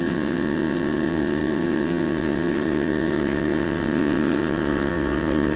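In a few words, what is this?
espresso machine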